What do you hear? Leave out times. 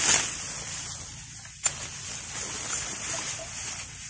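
Hand sickle slicing through ripe rice stalks, with dry stalks rustling as they are gathered. Three sharp cutting snaps stand out.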